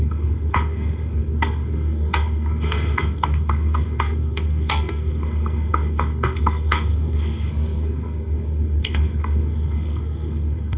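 Steel spoon stirring thin jowar flour batter in a glass bowl, clinking and tapping against the glass in quick irregular strokes that thin out and stop near the end.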